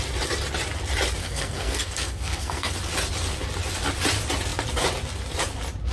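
Grey plastic courier mailer bag being torn open and handled, giving irregular tearing and crinkling rustles.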